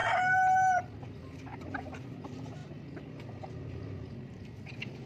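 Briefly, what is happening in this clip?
Chickens.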